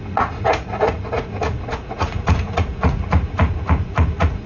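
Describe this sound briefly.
Cleaver on a wooden cutting board.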